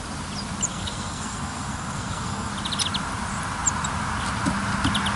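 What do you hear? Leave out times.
Small birds at a winter feeder: scattered short, high chirps and quick trilled calls, with occasional sharp knocks and taps.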